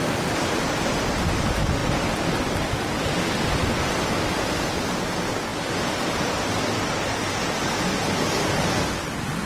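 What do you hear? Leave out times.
Steady, even rushing noise of wind and ocean, with no distinct splashes or calls in it.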